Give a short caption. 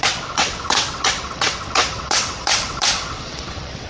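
Hard knocks of a tree trunk being struck.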